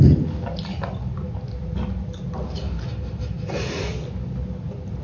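People eating at a table: quiet chewing and small scattered clicks, a brief low vocal sound just after the start, and a short breathy rustle about three and a half seconds in.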